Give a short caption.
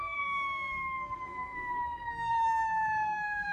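Fire-apparatus sirens wailing as a fire squad pickup and a fire engine respond.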